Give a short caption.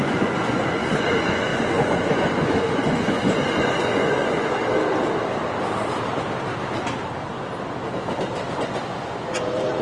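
NJ Transit Comet V passenger coaches rolling past at close range, wheels clacking over the rails.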